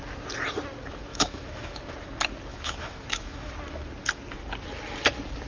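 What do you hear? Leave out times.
Close-up mouth sounds of a person eating soft fruit jelly: irregular wet smacking clicks and chewing.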